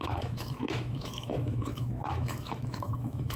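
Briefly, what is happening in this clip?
Close-up crunching bites and chewing of hard, brittle white sticks.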